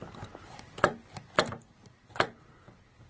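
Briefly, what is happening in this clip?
Heavy-duty manual tensioner for stainless steel cable ties at work on a tie: four sharp clicks.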